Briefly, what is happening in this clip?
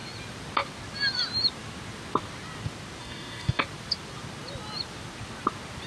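Tennis balls in a practice rally on a hard court.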